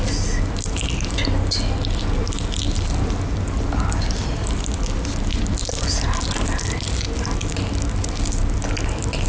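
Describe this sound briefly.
Soft, irregular crackles and clicks of ASMR hand sounds close to the microphone, over a faint low hum.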